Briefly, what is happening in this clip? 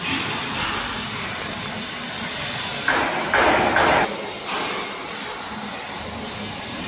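Steady hissing background noise of a factory workshop.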